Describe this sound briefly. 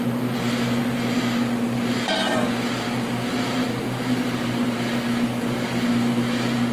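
Steady machine hum with a low tone, under the soft scraping of a silicone spatula stirring thick béchamel sauce in an aluminium pan.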